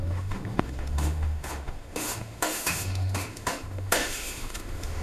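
Fingers mixing rice with nettle soup on a metal plate: wet squishing and scraping with many small irregular clicks against the plate, over a steady low hum.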